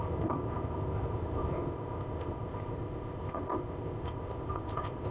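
Scattered light clicks and ticks from hands handling the freshly spliced capacitor wires while wrapping the joints in insulating tape, over a steady low hum.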